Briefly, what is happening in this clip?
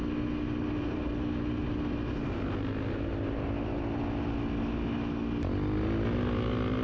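Single-cylinder four-stroke trail motorcycle engine running while riding, mostly steady.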